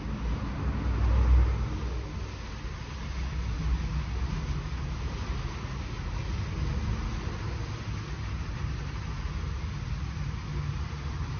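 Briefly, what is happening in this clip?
WashTec SoftCare² Takt rollover car wash running over a car.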